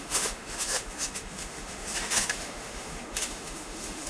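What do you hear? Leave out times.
Dry date-palm fronds crackling and rustling as they are cut and pulled with a hand sickle: a handful of short, sharp snaps and scrapes at uneven intervals.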